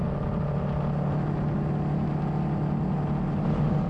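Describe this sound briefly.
2009 Kawasaki Versys 650's parallel-twin engine running at a steady cruising speed, heard from the rider's position with a constant rush of wind and road noise.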